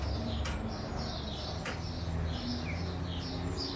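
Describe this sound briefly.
Small birds chirping over and over in the background above a low steady hum.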